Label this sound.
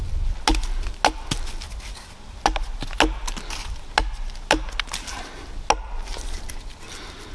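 hatchet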